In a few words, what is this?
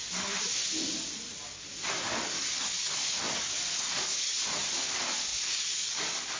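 cardamom pods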